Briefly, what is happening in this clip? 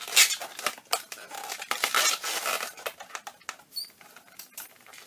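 260Q latex modelling balloons squeaking and rubbing in irregular bursts as they are twisted and bent by hand.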